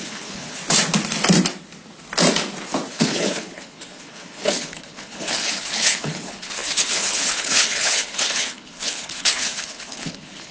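Handling noises from a suitcase on a wooden table: a few separate knocks and clicks, the loudest about a second in, then rustling as things inside are handled and taken out.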